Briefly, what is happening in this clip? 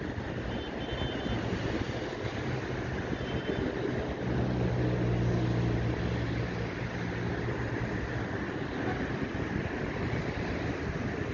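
Steady wash of small waves breaking on a sandy shore mixed with road traffic and wind rumbling on the microphone.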